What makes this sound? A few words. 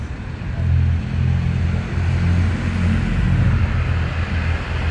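road traffic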